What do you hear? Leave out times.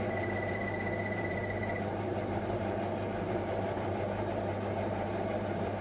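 Metal lathe cutting a stainless steel sleeve.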